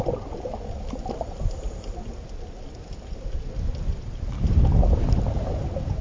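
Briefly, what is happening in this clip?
Scuba regulator exhaust bubbles heard underwater through the camera housing.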